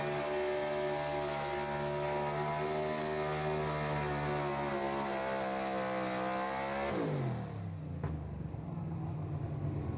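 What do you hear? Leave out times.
Chevrolet Silverado pulling truck's engine held at high revs under full load while it drags a weight-transfer sled.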